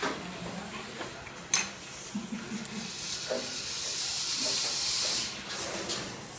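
A steady hiss of air or spray lasting about two seconds, starting about two and a half seconds in, preceded by a single sharp click.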